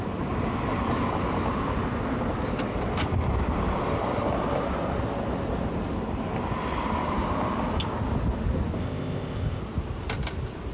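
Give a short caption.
Steady low rumble of road traffic.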